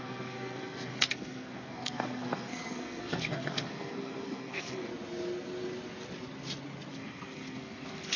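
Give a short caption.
Scattered clanks and knocks of parts being pulled and wrenched by hand in a car's engine bay, over a steady low hum.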